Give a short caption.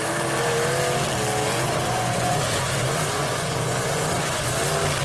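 Several full-size demolition derby cars' engines revving in the arena, their overlapping pitches rising and falling, over a steady din of noise from the packed grandstand crowd.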